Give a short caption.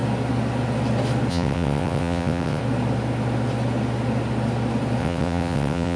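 Steady low electric hum and airflow of a running box fan.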